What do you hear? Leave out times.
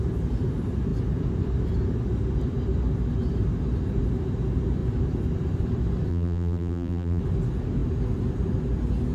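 Airbus A321neo cabin noise in flight, heard from a window seat over the wing: a steady low rumble of airflow and the Pratt & Whitney geared turbofan engines, with a faint steady hum in it.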